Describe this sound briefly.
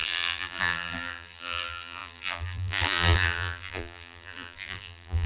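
A horn-like honking tone: six short honks in quick succession.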